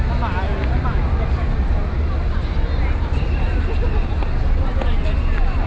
the Bund, Shanghai - Tourist area
the Bund's environmental sounds, Traffic Sound, Bell tower, Very many people and tourists, Binaural recording, Zoom H6+ Soundman OKM II